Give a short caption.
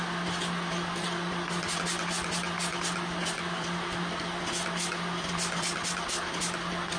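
Scattered light clicks and taps from hands handling a ceramic figurine and paintbrush over newspaper, with a steady low hum underneath.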